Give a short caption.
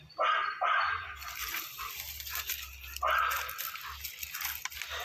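A few short animal calls.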